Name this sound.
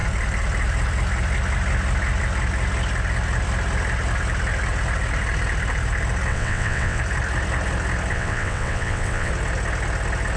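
diesel truck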